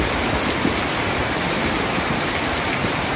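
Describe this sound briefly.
Heavy rain pouring steadily.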